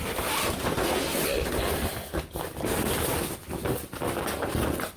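Rustling and crinkling of a fabric 3D-printer enclosure and its silver reflective lining being handled, with a few soft thumps.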